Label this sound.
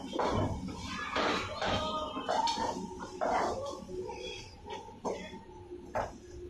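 spatula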